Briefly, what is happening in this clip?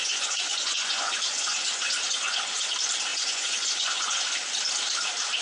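Steady trickle of running water with a fine, crackly dripping texture.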